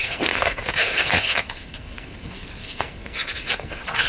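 Pages of a glossy magazine being turned by hand, the paper rustling and crackling in two bouts: one in the first second and a half, another near the end.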